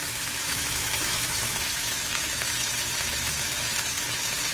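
Boneless chicken searing in a frying pan on medium heat, a steady sizzle.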